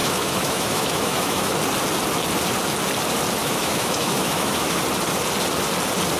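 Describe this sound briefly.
A steady, even rushing noise like rain on a surface, with fine specks of patter and no pitched sound, unchanging throughout.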